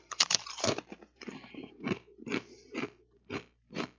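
A man biting into a Pringles Scorchin' Wavy Loaded Nacho chip close to a headset microphone, a quick cluster of crisp cracks, then chewing it with regular crunches about twice a second.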